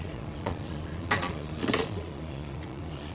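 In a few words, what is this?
outdoor grill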